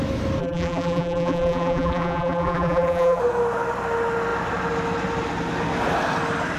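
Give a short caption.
GE C44-9W diesel locomotives working under power as they accelerate a grain train.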